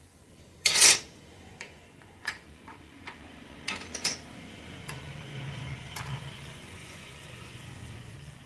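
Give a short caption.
Small plastic toy kitchen utensils and dishes being handled and set down on a table: scattered light clicks and clatters.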